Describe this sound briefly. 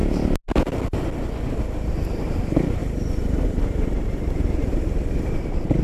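Motorcycle engine running while riding, with steady low road and engine rumble heard from the rider's seat.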